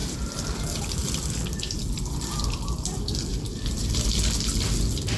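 A stream of water splashing onto freshly moulded concrete paving blocks and their wooden racks, a steady hissing splash flecked with small drips and spatters. It is the curing stage: the half-dry blocks are watered so that the cement binds stronger.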